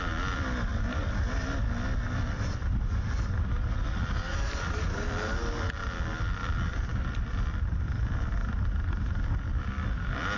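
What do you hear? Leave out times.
Kawasaki KDX 220 two-stroke dirt bike engine running under load, its revs rising and falling as it rides over rocks, with heavy wind noise on the microphone.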